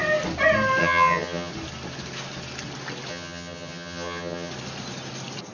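Canada goose giving two short nasal calls in the first second and a half, then water lapping quietly in a bathtub with a low steady hum.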